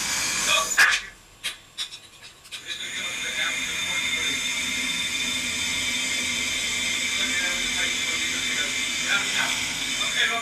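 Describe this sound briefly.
Steady hiss of air inside a hyperbaric diving chamber under pressure.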